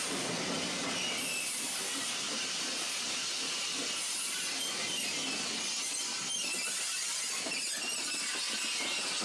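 Steam train passing close by: the coaches roll steadily over the rails amid a constant hiss of steam, and the Bagnall No.401 steam locomotive comes past near the end.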